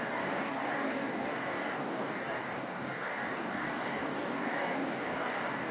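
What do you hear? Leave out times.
Electric commuter train rolling on the rails, a steady rumble that comes in suddenly and holds even.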